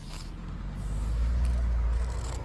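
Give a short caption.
Aerosol spray-paint can hissing in short, repeated bursts as outline strokes are sprayed onto a concrete wall, stopping briefly between strokes.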